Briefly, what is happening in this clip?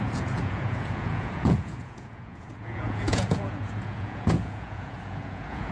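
Cardboard shipping crate being opened by hand: about half a dozen sharp knocks and thuds as the panels are pulled and bumped.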